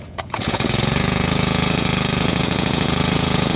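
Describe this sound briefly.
Cold start of a Shindaiwa T344 two-stroke string trimmer after sitting unused all winter: several short, separate bursts from the recoil-start pulls.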